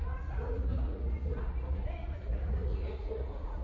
Dongchang Road station, Shanghai - Walking in the subway station
Walking in the subway station, Subway station broadcast messages, Walking in underground passage, Binaural recording, Zoom H6+ Soundman OKM II
Pudong, Shanghai, China, 21 November 2013